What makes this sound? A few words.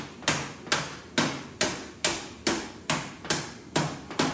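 hammer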